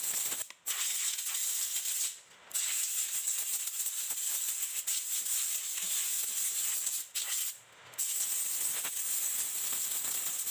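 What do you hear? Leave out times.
Compressed-air blow gun blasting air through a pleated scooter air filter element to blow the dust out.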